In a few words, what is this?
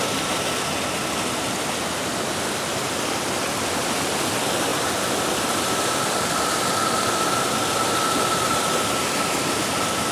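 waterfall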